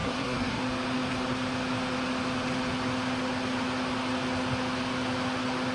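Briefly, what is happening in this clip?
Vacuum running steadily with a constant hum, drawing air through a hose whose nozzle is set at the entrance of a baldfaced hornet nest to suck up returning hornets.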